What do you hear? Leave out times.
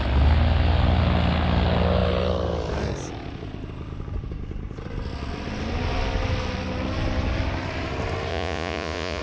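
Paramotor's two-stroke engine and propeller running, its pitch rising and falling several times with the throttle.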